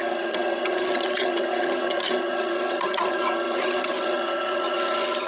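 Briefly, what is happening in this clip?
Industrial sewing machine stitching leather slowly: sharp irregular clicks of single stitches over the steady hum of its motor.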